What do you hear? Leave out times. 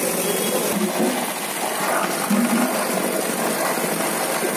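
Motor of a hand-held electric lassi churner running steadily, its metal shaft whirling curd in a steel pot.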